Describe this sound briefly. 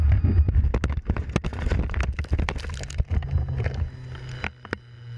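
Helicopter crashing into snow, heard from inside the cabin: the low drone of engine and rotor.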